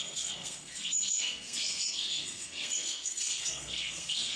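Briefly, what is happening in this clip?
Several caged Gouldian finches calling, with many short, high chirps and squeaks overlapping without a break.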